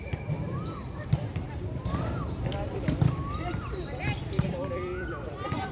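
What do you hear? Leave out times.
Volleyball being struck and bouncing on a hard outdoor court.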